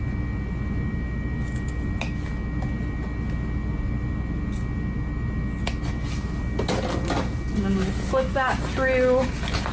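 A steady low hum with a few faint, short clicks as fabric is handled, then a woman begins speaking near the end.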